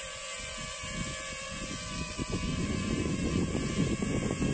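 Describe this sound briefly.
Small quadcopter's four Racerstar BR1806 2280KV brushless motors spinning Gemfan 5125 triblade propellers in a hover, a steady high multi-toned whine.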